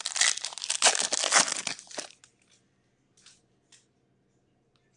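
Foil wrapper of a hockey card pack torn open and crinkled for about two seconds, then a few faint clicks as the cards are handled.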